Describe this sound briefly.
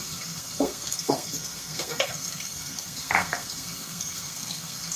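Sliced onions frying in hot oil and ghee in a pot: a steady sizzling hiss with scattered sharp crackles and pops of spattering oil.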